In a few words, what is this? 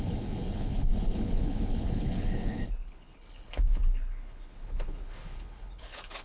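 hiss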